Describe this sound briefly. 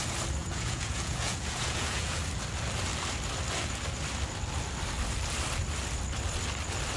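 Black plastic trash bag and plastic wrap rustling and crinkling in irregular crackles as they are pulled and folded by hand, over a steady low rumble.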